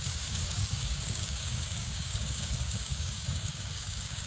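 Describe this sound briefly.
Pancake batter sizzling in a hot pan, a steady hiss over a low rumble.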